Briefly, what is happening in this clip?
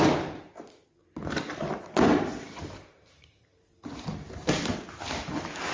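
Plastic packing straps around a cardboard box being cut with a knife.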